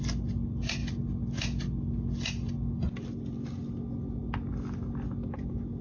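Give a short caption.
Kitchen scissors snipping through raw squid.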